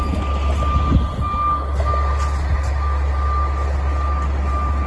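Truck's reversing alarm beeping steadily at about two beeps a second, over a steady low rumble.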